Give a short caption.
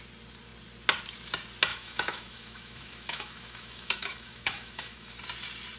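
Diced onion and shiitake mushroom sizzling in oil in a stainless steel frying pan, with a metal spoon clicking and scraping against the pan as they are stir-fried.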